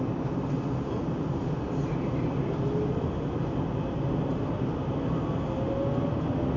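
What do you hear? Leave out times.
Metro train running.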